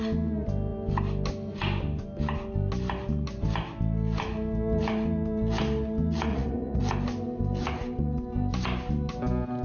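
Kitchen knife slicing a red onion on a bamboo cutting board, each stroke a knock of the blade on the wood, about one to two a second.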